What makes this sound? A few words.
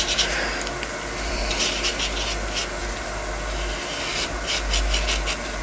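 paintbrush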